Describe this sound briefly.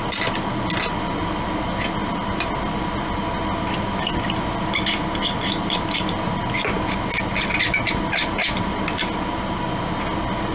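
Model-kit parts being scraped and handled by hand.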